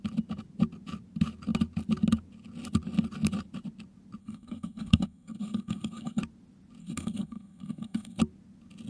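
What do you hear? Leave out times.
Metal dental hook scratching and picking at a Blue Yeti microphone's grille packed with crushed meringue, picked up close by that same microphone.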